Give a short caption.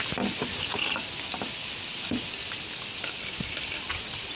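Scattered light taps and knocks as coconut shell pieces are handled and set down on a tabletop.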